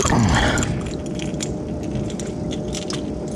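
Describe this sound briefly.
A small snook splashing and thrashing at the side of a small boat as it is landed by hand.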